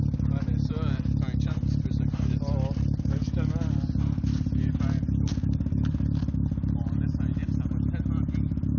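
Mazda RX-7's twin-rotor rotary engine running at a steady idle through its twin-tip exhaust, loud and low with a rapid, even pulse.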